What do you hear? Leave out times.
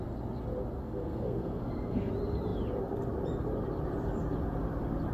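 Steady outdoor ambience, a low rumble like distant traffic or wind.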